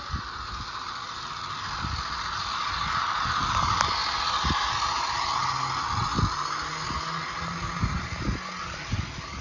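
Motor-and-gear whir of an HO scale EMD NW2 model diesel switcher running on the track, swelling as it passes close about four seconds in and fading as it moves away. Scattered low thumps sound throughout.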